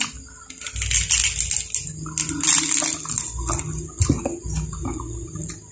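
Crunching and crackling of crispy fried food as it is torn by hand, bitten and chewed, in a run of short crackles.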